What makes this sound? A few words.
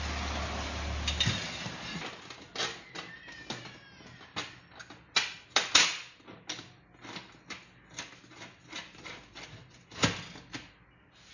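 oven door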